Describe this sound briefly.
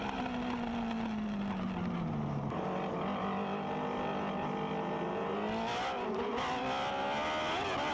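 Dwarf race car's motorcycle engine heard from the cockpit at race speed.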